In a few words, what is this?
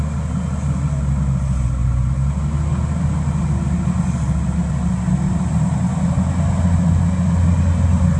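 track loader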